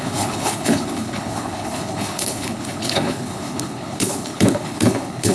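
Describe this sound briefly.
Cleaver chopping hard on a cutting board.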